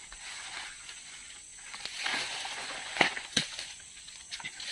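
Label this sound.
leaves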